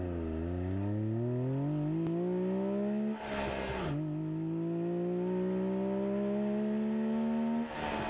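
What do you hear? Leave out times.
Trabant's two-stroke engine, heard up close in the engine bay, accelerating through the gears.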